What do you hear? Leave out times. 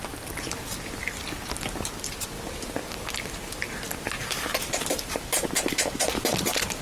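Dachshund puppies chewing and moving close by.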